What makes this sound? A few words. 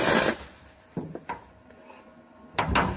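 welder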